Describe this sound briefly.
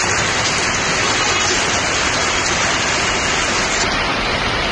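Heavy rain falling steadily and splashing on paved ground, a dense, even hiss.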